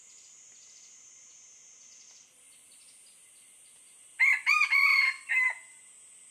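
A red junglefowl rooster crows once about four and a half seconds in: a short, broken crow lasting a little over a second. A faint steady high insect buzz runs underneath.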